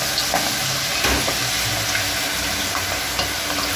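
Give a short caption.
Cut potatoes sizzling and bubbling as they fry in hot oil in a wok, a dense crackling hiss full of small pops.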